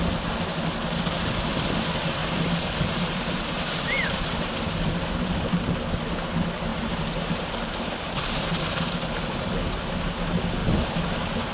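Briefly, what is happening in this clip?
Concrete mixer truck's engine running steadily while wet concrete pours from the truck's chute into a steel hopper.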